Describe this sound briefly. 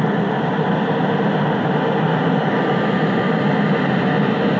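Siemens Class 189 electric locomotive drawing an intermodal freight train out of the station, approaching and growing steadily louder.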